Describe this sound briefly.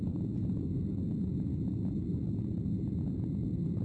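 Steady low roar of a jet airliner's engines and rushing air, heard from inside the cabin during the climb after takeoff.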